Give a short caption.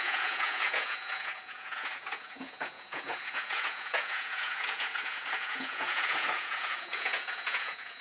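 Motor-driven Dillon 1050 progressive reloading press running automatically: repeated metallic clanks and clinks of the press and brass over a constant rattling clatter.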